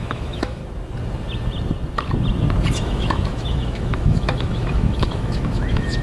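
Outdoor tennis court sounds: scattered sharp taps of footsteps on the hard court over a low wind rumble on the microphone, with a few short high tones and one brief rising tone near the end.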